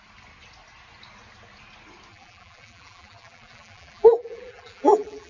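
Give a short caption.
A run of about six loud hoots.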